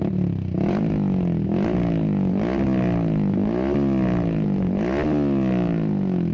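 Yamaha R15's single-cylinder engine revved repeatedly through a stainless racing exhaust, its pitch climbing and falling several times in quick succession before easing back toward idle near the end.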